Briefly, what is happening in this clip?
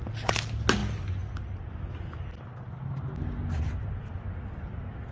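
Two sling shots.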